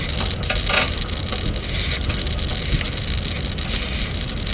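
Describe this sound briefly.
Bicycle rolling along a paved path: steady low rumble of tyres and wind on a bike-mounted microphone, with scattered short clicks and rattles from the bike and its rear basket over bumps.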